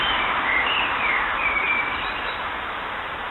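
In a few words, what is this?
bird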